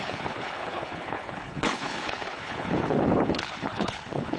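1.3G aerial firework shells going off with several sharp bangs: the strongest a little under two seconds in, then more near the end. A louder spell of noise comes about three seconds in.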